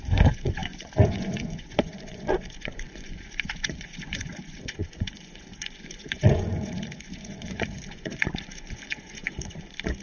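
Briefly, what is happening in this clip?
Water sloshing and gurgling around the camera, with many irregular knocks and thumps.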